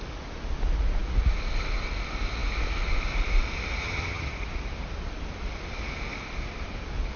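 Small waves washing onto the shore in a swelling and fading hiss, with wind rumbling on the microphone from about half a second in.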